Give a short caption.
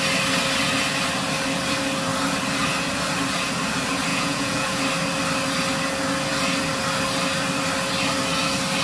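Barber's ceiling-mounted hair-suction machine, a vacuum drawing cut hair up a hose through a brush nozzle, runs steadily with a rushing sound and a steady whine.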